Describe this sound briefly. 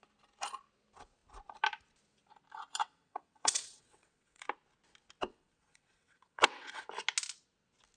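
Small tacks being pried out of an old wooden sweeper nozzle with end-cutting nippers: an irregular run of scrapes and sharp metal clicks, with small nails clinking as they drop onto a metal bench top.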